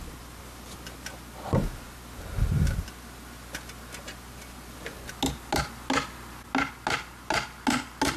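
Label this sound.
hammer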